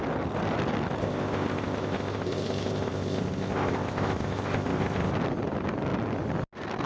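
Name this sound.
motorcycle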